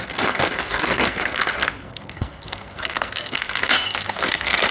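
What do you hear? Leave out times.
Clear plastic wrapping crinkling and rustling as it is pulled off an amplifier circuit board and its heatsink.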